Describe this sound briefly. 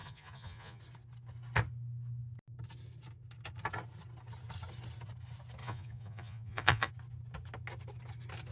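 Plastic clips of a laptop's bottom cover clicking and snapping as the cover is pried loose by hand around its edge, with irregular sharp clicks and knocks of plastic.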